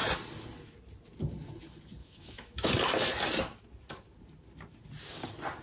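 Dough being handled and pulled from its bowl: a few soft rustles and knocks, with one louder rustling scrape about two and a half seconds in.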